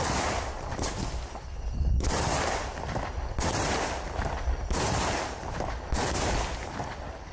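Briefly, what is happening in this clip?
Startrade Beatbox 2 compound fireworks battery (16 mm, 112 shots) firing rapidly: a dense, unbroken run of shots and bursts.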